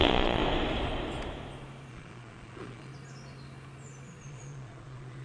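The rumble of a train of coaches behind GWR Castle Class 5043, moving away and fading out over about two seconds. After that there is a steady low hum and a few faint bird chirps.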